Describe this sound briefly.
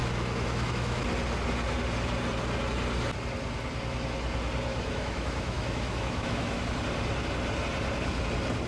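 Fishing boat's engine running steadily under way, a continuous low drone.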